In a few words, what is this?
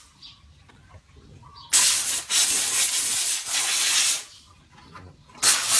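steam cleaner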